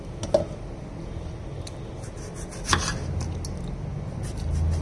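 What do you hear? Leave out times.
Kitchen knife slicing tomatoes on a wooden cutting board: soft cutting and rubbing with scattered sharp taps of the blade on the board, a few standing out.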